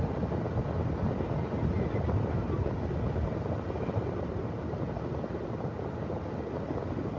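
Steady road and engine noise heard inside a moving car, a low rumble with a hiss above it, easing a little as the car slows in traffic.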